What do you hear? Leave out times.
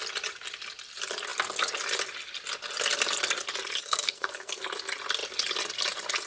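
Green plant juice trickling and splashing in a thin stream through a cloth-lined bamboo basket into a plastic basin of liquid.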